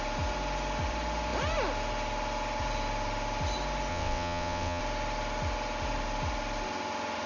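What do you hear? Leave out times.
Pneumatic dual-action (DA) sander running with a steady whine, sanding old paint off a car bumper.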